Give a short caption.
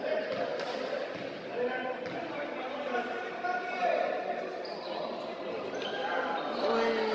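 A basketball being dribbled and played on an indoor hardwood-style court, with players and onlookers shouting and calling out, in a large metal-walled gym hall.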